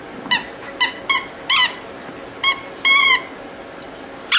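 A rubber squeaker dog toy squeaking in short, irregular bursts as a Westie puppy bites and chews it, about seven squeaks in all. One squeak a little past the middle is longer, and the last one slides down in pitch.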